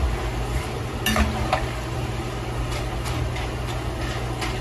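Shoestring potatoes frying in hot duck fat in a pot, a steady sizzle, while a metal skimmer stirs them and scrapes against the pot, with a couple of sharp clicks about one and a half seconds in.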